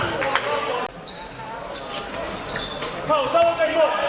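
A basketball bouncing on a hardwood court in a large hall, a few sharp bounces in the first second, then players' shouts from about three seconds in.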